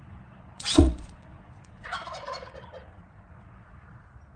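Homemade combustion potato cannon firing: one loud, sharp bang about half a second in. About a second later comes a quieter, shorter sound that falls in pitch.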